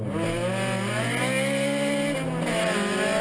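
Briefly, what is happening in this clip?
Honda Civic rally car's engine heard from inside the cabin, running hard at high revs.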